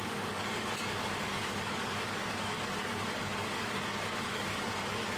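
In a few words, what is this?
mechanical hum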